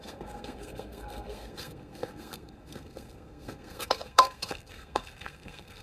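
Kitchen prep sounds: a knife slicing raw beef on a wooden cutting board with light taps. About halfway through come a few sharp metal clanks, one ringing briefly, as the beef is stirred in a metal pan.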